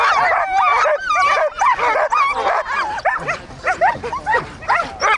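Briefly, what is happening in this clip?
Many sled dogs barking and yelping together in a dense, overlapping chorus that barely lets up.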